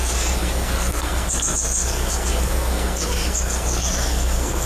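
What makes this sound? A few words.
bird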